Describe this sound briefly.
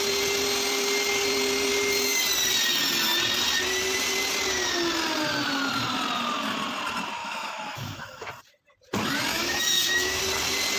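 Table saw running with a steady whine.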